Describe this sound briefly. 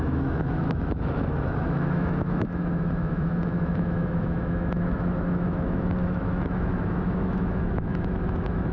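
Snowmobile engine running steadily under way.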